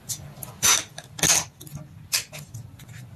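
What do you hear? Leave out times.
Sharp plastic clicks and rattles of an EAS security bottle tag and its wire loop being handled and fitted around the neck of a glass wine bottle.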